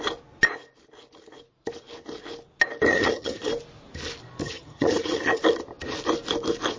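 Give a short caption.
Stone pestle grinding roasted chillies and spices into a paste on a stone mortar (ulekan and cobek): gritty rubbing strokes in bouts with short pauses, and a few sharp knocks of stone on stone.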